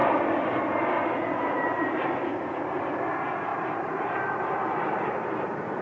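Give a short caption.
Jet noise from the Stratolaunch carrier aircraft's six Pratt & Whitney PW4056 turbofans as it flies past.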